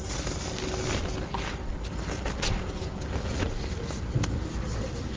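Dry cement chunks crumbling, with a few scattered sharp cracks, over a steady low rumble.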